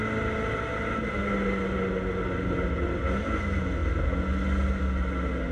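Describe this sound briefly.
Triumph Dolomite Sprint's 2.0-litre four-cylinder engine running hard at racing speed, heard from inside the cabin. Its pitch climbs slowly through each gear and is broken by several gear changes, over a steady low road and wind rumble.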